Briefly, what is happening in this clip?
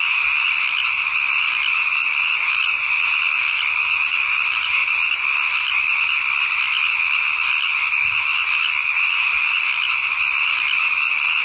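A dense, steady chorus of calling frogs, used as night ambience.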